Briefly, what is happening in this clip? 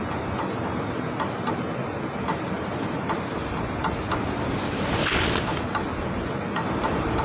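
Clock ticking steadily over a low hiss.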